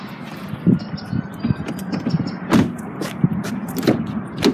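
Scattered clicks and light knocks of handling inside a car cabin, the loudest a single sharp click a little past halfway.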